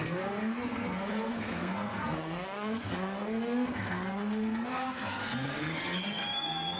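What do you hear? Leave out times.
BMW E30 rally car sliding through donuts.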